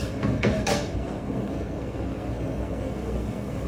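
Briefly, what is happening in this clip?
Metal tongs clinking and scraping against a frying pan as tagliolini are tossed and stirred.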